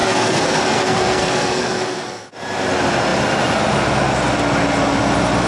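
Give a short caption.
Fendt 718 tractor engine running loud and steady.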